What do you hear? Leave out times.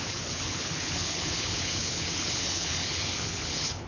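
Pneumatic paint spray gun hissing as it sprays clear coat in long passes.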